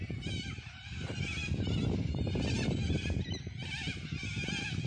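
Birds calling over and over in wavering high screeches, over a strong, uneven low rumble of wind on the microphone.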